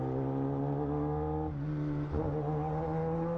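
Kawasaki ZX-10R's inline-four engine pulling hard through the gears, its pitch climbing steadily, dropping back at an upshift about one and a half seconds in and again near the end.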